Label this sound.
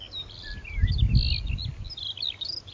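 birds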